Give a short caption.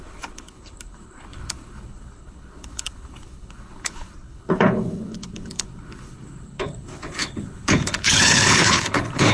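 Scattered metal knocks and clanks from an air-conditioning unit being dismantled by hand.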